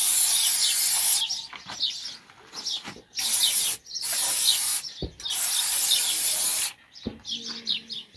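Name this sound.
spray paint can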